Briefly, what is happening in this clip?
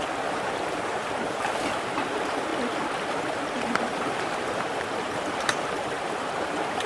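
Steady rush of a nearby river, with scattered small clicks.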